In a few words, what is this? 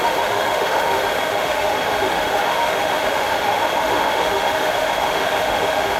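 lathe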